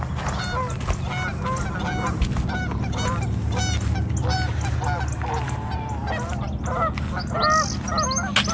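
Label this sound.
goose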